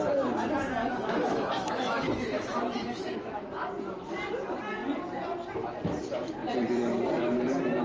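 Several spectators talking at once near the camera, overlapping conversational chatter with no single clear voice.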